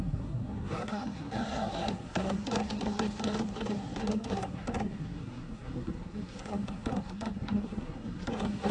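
Sailboat under sail, with wind buffeting the microphone and water rushing past the hull. Over this a line is trimmed in two spells, starting about half a second in and again past the middle, with rapid mechanical clicking typical of a sheet winch being worked.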